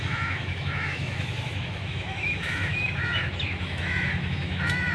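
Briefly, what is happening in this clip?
Crows cawing repeatedly in short runs of calls.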